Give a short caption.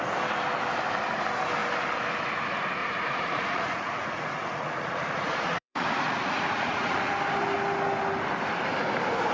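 Motorway traffic: heavy trucks and cars passing at speed, a steady wash of tyre and engine noise.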